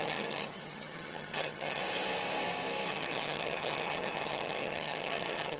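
Jeep Wrangler engine running steadily under load as it crawls up a steep dirt trail, dropping off briefly a few times.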